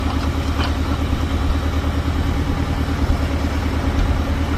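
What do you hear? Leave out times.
An engine running steadily at idle, a low even drone with a fast regular pulse, heard from inside a car.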